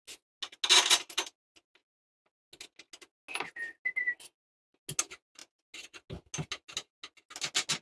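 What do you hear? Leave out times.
Short runs of metallic clicking from a wrench tightening nuts onto the bolts that hold a portable table saw to its stand.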